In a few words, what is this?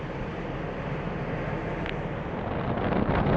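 wind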